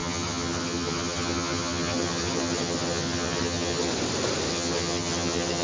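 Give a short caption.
Steady rush of running water from a waterfall and its rocky creek.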